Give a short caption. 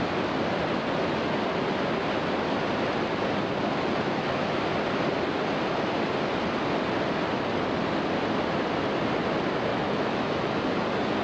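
Steady rushing noise of falling and churning water from Iguazu Falls and the river below them, even and unbroken throughout.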